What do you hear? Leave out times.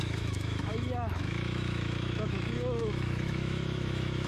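Dirt bike engine running steadily at low speed while the bike is ridden through grass and undergrowth, its note shifting a couple of times. A person's voice is heard briefly over it a few times.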